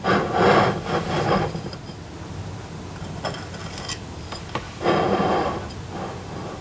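A knife scraping and cutting through a soft no-bake cheesecake and its biscuit base, in two short bursts with a few light clicks between them.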